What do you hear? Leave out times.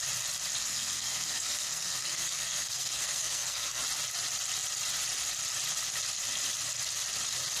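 Pounded onions frying in hot cooking oil in a pot, a steady bubbling sizzle: the onions have just gone into the oil.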